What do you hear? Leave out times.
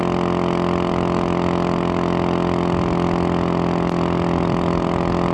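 Husqvarna 701 Supermoto's single-cylinder engine through an aftermarket Wings exhaust, running at a steady cruising speed.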